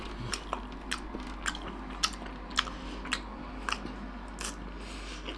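A toothless man chewing pork belly slices with his gums: a series of short, wet mouth smacks and clicks, about one every half second.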